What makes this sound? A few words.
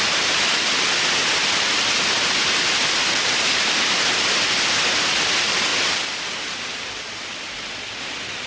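weir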